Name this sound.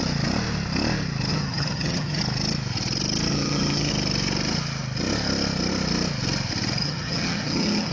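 ATV engine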